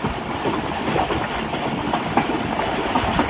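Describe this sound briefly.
Passenger train running on the rails, heard from an open carriage doorway, its wheels clattering steadily with a dense run of clicks.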